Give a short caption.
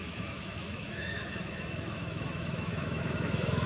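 Motor vehicles passing by, each swelling and fading with a shifting engine pitch.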